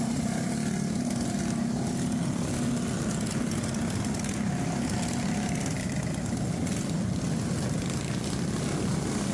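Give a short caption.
Several gas mini-bike engines, small single-cylinder motors, running together in a pack at low speed with a steady drone.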